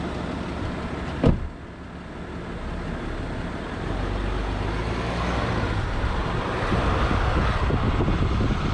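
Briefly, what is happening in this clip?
Steady rumble and road noise of a car driving, broken by a few abrupt cuts.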